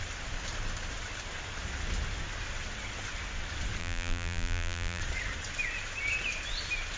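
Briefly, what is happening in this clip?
Steady rain falling on a roof, with scattered individual drops and a low rumble underneath.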